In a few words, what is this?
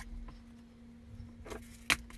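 water tap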